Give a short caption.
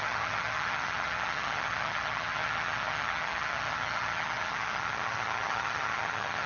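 2019 Polaris Slingshot SL's 2.4-litre four-cylinder engine idling steadily just after being started.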